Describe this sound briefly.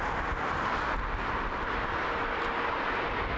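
Jet airliner engines running loud and steady at close range, a dense roar centred in the mid range. A low rumble swells and fades a few times.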